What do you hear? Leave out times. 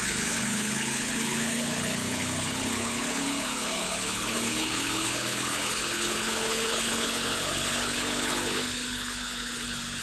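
Ford 6.2-litre gas V8 with Stainless Works headers and an 87-octane tune, run hard on a chassis dyno, its revs climbing through the pull.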